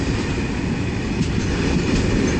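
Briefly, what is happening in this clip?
Freight train of covered wagons rolling past close by behind an electric locomotive: a steady rumble of wheels on rail, with regular sharp clacks as the wheelsets cross rail joints.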